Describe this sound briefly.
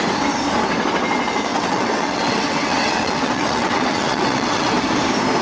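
BNSF freight train rolling past at speed: a steady, unbroken rumble and rush of steel wheels on rail, with a faint steady ring running through it.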